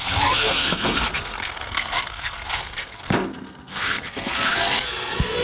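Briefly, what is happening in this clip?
R/C monster truck's motor and gears whining up and down in pitch as it is throttled hard, with tyres spinning and scrabbling on dirt. Several hard thumps and clatters of jumps landing.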